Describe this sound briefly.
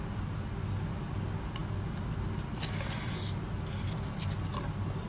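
A steady low hum, with a few faint wet clicks and squelches as the flesh of a large cooked sea snail is worked out of its shell.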